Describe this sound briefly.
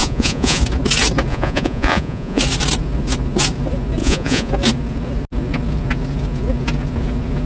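A hand scraper scraping dried, crusted grime off a kitchen countertop in quick, repeated strokes.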